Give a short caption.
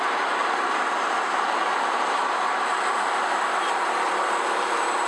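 Norwood LumberPro HD36 portable bandsaw mill running steadily, its gas engine driving the band blade through an elm log.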